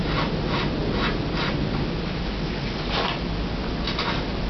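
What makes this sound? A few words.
ticking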